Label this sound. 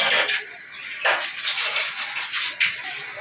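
knocks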